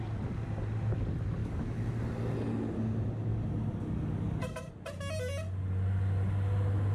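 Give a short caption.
Heavy diesel truck (Hino Ranger, J08E turbo inline-six) passing close by with a steady low engine drone, loudest as it goes past.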